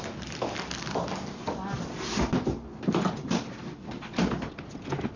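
Clear plastic bags and packaging crinkling as they are handled, with a few sharp clicks and knocks.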